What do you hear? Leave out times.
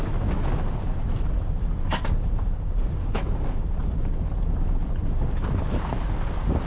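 Wind buffeting the microphone in a steady low rumble.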